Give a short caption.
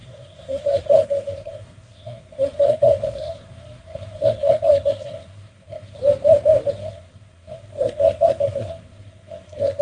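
A dove cooing.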